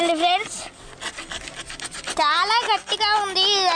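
A box-cutter blade scraping and cutting through plastic packing strap on styrofoam, with a high voice making two drawn-out sounds of wavering pitch: one brief at the start, and a longer one over the last second and a half.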